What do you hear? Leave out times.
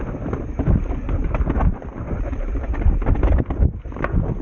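Mountain bike riding fast down a rough, rocky and rooty dirt trail: tyres crunching over stones and roots, with frequent sharp knocks and rattles from the bike, over a steady low rumble of wind buffeting the microphone.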